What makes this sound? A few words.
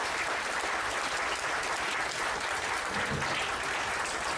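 applause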